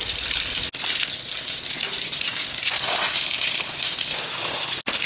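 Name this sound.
water jet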